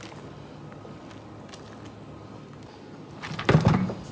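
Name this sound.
bones on metal tray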